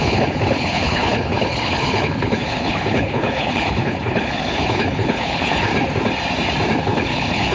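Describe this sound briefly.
Class 91 electric locomotive and its coaches passing close by at speed.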